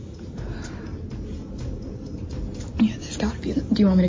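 Hushed whispering voices over a low steady rumble, with a voice coming in about three seconds in.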